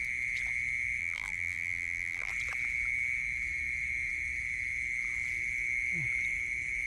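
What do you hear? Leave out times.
A steady, high-pitched night chorus of calling creatures in the rice field, holding one even pitch throughout. Scattered short clicks and squelches come from hands working in the wet mud.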